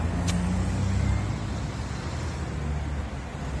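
A vehicle engine idling steadily close by, a low, even hum. There is a single sharp click about half a second in.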